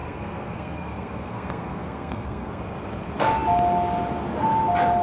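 MTR M-Train car running, a steady rumble of wheels on rail. About three and a half seconds in, a click is followed by a two-note falling chime that sounds twice over the train's public-address speakers, the chime that comes before an onboard announcement.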